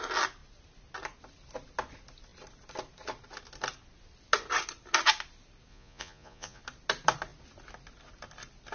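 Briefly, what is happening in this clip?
Small screwdriver clicking and scraping on the screw heads as the screws holding the hard-drive cover of a Dell Latitude E6320 laptop are loosened: scattered short clicks in small clusters, with quiet gaps between.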